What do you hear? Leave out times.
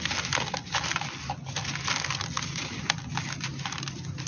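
Dry, dusty concrete lumps crushed and crumbled by hand: gritty crunching with many sharp crackles, and grit trickling back into the tub.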